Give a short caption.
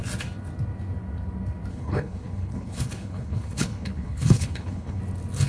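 Kitchen knife cutting a red onion on a wooden cutting board: unhurried, irregular knocks of the blade against the board mixed with crisp slicing sounds.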